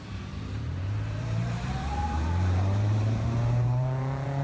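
School bus engine accelerating as the bus pulls away and turns close by, its low note rising in pitch and growing louder.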